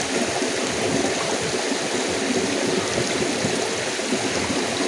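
Shallow rocky river flowing: a steady, even rush of water running over and around the stones.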